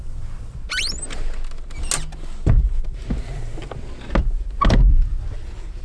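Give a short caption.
Clicks, knocks and heavier thuds, with rustling of bedding and a short scrape, as a campervan's fold-away bed is stripped and packed away.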